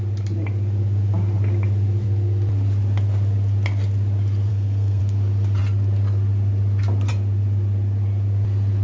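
Scattered metal clinks and knocks as cast-iron stovetop sandwich toasters are handled and toasted sandwiches are set onto a steel plate, over a steady low hum.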